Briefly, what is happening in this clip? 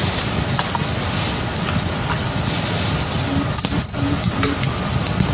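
Wood fire crackling, with a few sharp pops, over a steady high-pitched hiss.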